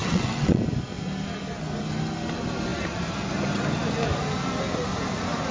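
Electric motors and propellers of a small remote-controlled aircraft hovering overhead while it lifts a flag. They give a steady hum that wavers in pitch, with a brief rise and fall about half a second in.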